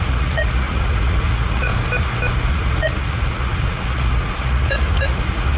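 Keypad beeps from a Kenwood TH-D74 handheld radio as its keys are pressed to type a text message: short, faint beeps at irregular intervals, sometimes two or three close together.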